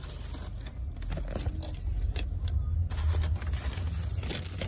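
Steady low rumble of a car, heard from inside the cabin, with a hand rustling and crinkling a paper fast-food bag and a few sharp crackles.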